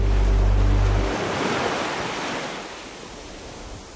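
Sea surf: a wave washing in, swelling to a peak about a second in and then slowly receding, with a low steady hum underneath for the first second or so.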